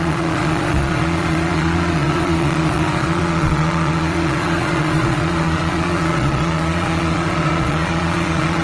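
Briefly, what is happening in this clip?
Twin outboard motors on a speedboat running at high speed, a steady engine drone over the rush of water and wind.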